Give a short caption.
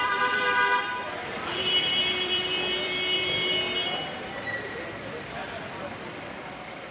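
Car horns honking in slow street traffic.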